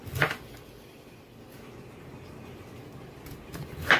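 Kitchen knife cutting through a broccoli stalk on a plastic cutting board: one sharp crunch about half a second in, then a few small cutting sounds near the end.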